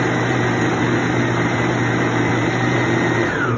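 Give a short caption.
Electric stand mixer running steadily as it beats pound cake batter.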